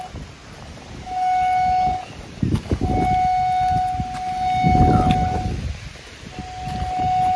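Vermeer Verifier G3 cable locator receiver sounding its steady mid-pitched signal tone, which comes and goes in three stretches as it picks up the 38 kHz locate signal on a buried cable TV line. Under it a low rumbling noise swells twice, loudest about five seconds in.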